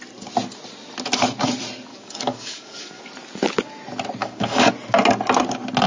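Metal tools clicking, scraping and rattling against a mixer grinder's heat-softened fibre motor coupler as it is pried off the motor shaft, in irregular clicks and knocks.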